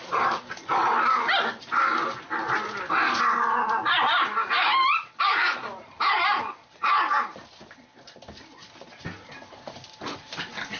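Chocolate Labrador puppies, seven weeks old, barking and yipping in a loud, continuous tangle for about eight seconds, with higher, shorter cries in the middle, then only light scuffling. It is rough play, not real fighting.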